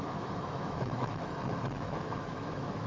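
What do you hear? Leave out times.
Steady road and engine noise heard inside a car's cabin while cruising at low speed.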